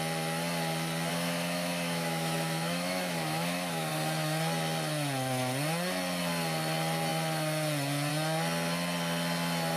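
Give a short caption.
Petrol chainsaw cutting across the top of an upright round-timber post.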